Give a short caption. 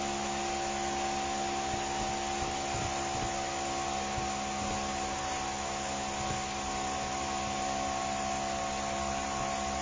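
Steady hum made of a few fixed tones over an even hiss, typical of a fan or air conditioner in a small room.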